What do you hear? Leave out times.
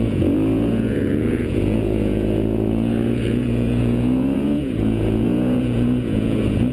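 Off-road enduro motorcycle engine heard close up from the bike being ridden, its revs rising and falling constantly over a rough dirt trail.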